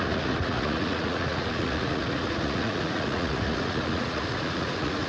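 Steady, even background hiss with no speech: the recording's noise floor.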